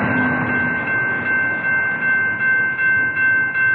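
A pair of General Signals Type 2 railroad crossing bells ringing steadily, pulsing about two to three times a second, over the rumble of a passing passenger train that dies away in the first second.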